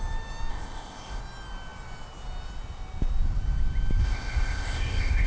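The XK A290 F16's small 1020 coreless electric motor and propeller whining high overhead, a steady high whine that slowly shifts in pitch as the plane flies about. Wind rumbles on the microphone underneath.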